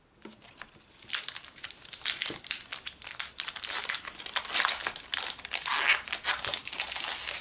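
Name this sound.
foil wrapper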